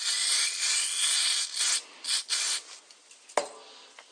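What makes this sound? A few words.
rotary tool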